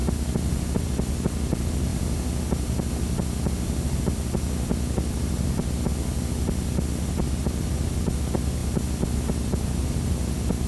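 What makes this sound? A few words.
tape noise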